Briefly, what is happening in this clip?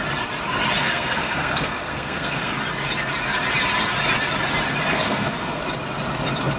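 Steady drone of a coach bus cruising at highway speed, heard inside the cabin at the front: engine hum mixed with tyre and road noise.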